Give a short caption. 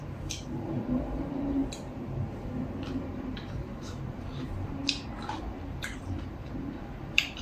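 A person chewing a mouthful of pickle wrapped in cotton candy (candy floss), with many small scattered mouth clicks and smacks.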